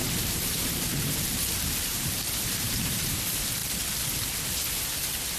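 Rain and thunder ambience: a steady patter of rain over a low, rolling rumble of thunder, slowly fading.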